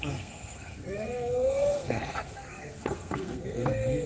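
Clay roof tiles knocking together as they are fitted back into place, with a few sharp clacks near the end. A person's drawn-out voice is heard in the middle.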